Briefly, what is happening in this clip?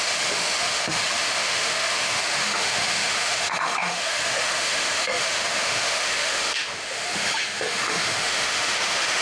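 Stir-fry sizzling in an electric skillet, with frequent short clicks and scrapes of a spatula and wooden spoon tossing tofu, bean sprouts and chives in the pan.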